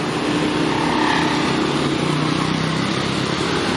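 Mercedes-Benz OH 1626 coach's diesel engine running as the bus pulls out and turns, growing louder over the first second, then steady.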